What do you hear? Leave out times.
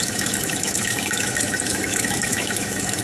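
Aquarium water bubbling and trickling steadily, from a stream of air bubbles rising through the tank, with a fine crackle of small bubbles.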